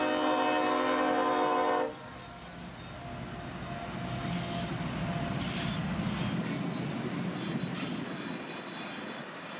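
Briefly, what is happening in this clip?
CSXT 1726's locomotive horn sounding the grade-crossing signal.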